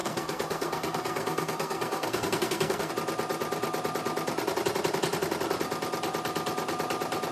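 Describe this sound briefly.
CNY E900 portable computerized embroidery machine stitching a design.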